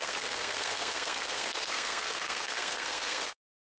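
A steady, even rain-like hiss with a few faint ticks, which cuts off suddenly about three and a half seconds in.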